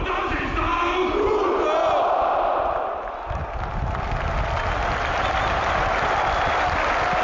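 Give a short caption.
Large football stadium crowd shouting and chanting in celebration of a goal.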